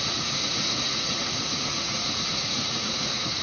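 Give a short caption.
Large sawmill band saw cutting a mango log: a steady high-pitched whine over a hiss of the blade running through the wood.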